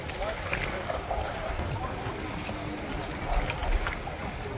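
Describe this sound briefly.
Boat underway at sea: steady rushing wind on the microphone and water washing along the hull, over a low rumble, with faint chatter of passengers.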